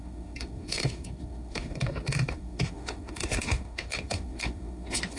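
Handling noise: an irregular run of light clicks and taps from hands moving about the opened boombox, with sharper clicks about a second in and near the end.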